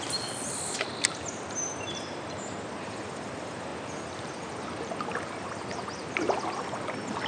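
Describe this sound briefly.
Steady hiss of a shallow river flowing around a wading angler's legs.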